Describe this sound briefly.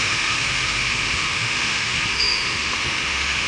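Steady noise of road traffic passing along a busy street, with no single vehicle standing out.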